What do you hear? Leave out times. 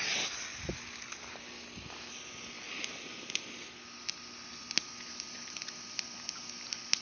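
TNT Fountain Flashers ground fountain firework burning.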